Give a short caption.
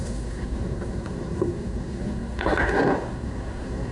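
Plastic slime containers being handled on a tabletop.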